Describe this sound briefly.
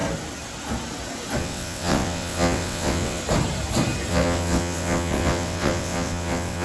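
LMS 'Jinty' 0-6-0 tank engine 47298 starting away.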